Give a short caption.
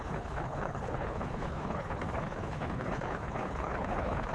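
Wind rushing over the microphone of a Royal Enfield motorcycle at cruising speed on the open road, with the bike's engine running underneath.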